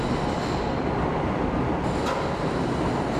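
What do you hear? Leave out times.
R46 New York City subway train pulling into an underground station and running past with a steady, loud rumble of wheels on rail.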